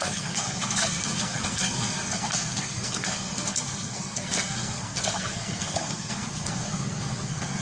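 Water splashing in irregular short bursts as young monkeys run and play in a shallow puddle, over a steady low hum.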